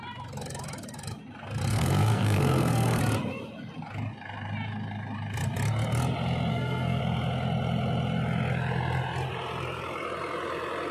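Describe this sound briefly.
Mahindra 575 DI tractor's diesel engine running and revving.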